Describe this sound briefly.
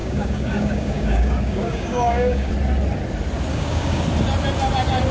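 Steady low rumble of vehicle engines running, with scattered distant voices.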